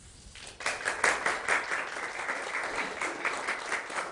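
Audience applause, many hands clapping, starting about a second in and continuing steadily.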